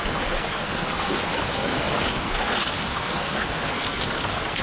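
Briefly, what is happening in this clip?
Shallow creek water running steadily over a riffle.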